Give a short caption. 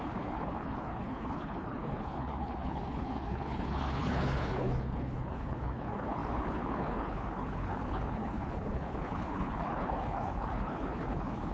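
Steady road traffic noise along a busy street.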